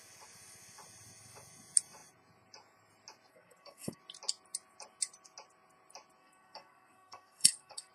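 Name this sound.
pocket watch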